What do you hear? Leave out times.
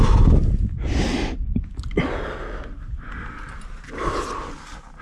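A climber breathing hard.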